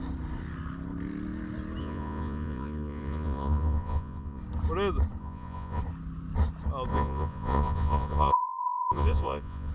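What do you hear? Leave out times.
Side-by-side UTV engine revving.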